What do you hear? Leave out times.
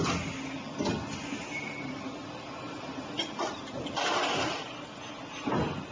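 Plastic injection moulding machine cycling a multi-cavity ketchup cap mould over a steady hum.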